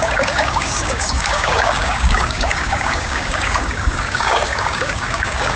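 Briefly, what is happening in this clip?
Steady faint noise of flowing creek water, with a low rumble underneath and a few faint scattered ticks.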